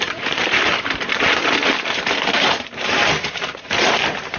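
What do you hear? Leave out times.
Paper gift wrapping rustling and crinkling in irregular bursts as a small package is opened by hand.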